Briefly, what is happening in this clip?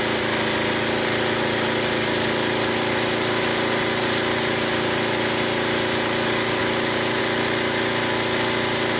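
Old 11 HP Briggs & Stratton gas engine running steadily at constant speed, belt-driving a log splitter.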